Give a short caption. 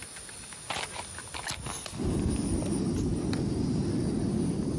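Small clicks and scrapes of a matchbox being opened and a match struck.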